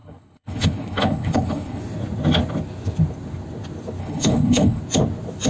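Metal wrenches clicking on a refrigerant line set's flare nut as it is torqued: scattered soft clicks and handling noise, then a run of sharp metallic clicks, about two to three a second, in the last second and a half.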